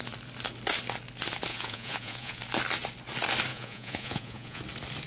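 Plastic packing material being unwrapped by hand: irregular crinkling and sharp crackles, loudest about a second in and again around three seconds in.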